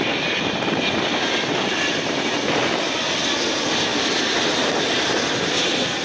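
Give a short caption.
Boeing 787-10 airliner on final approach, its Rolls-Royce Trent 1000 engines at approach power.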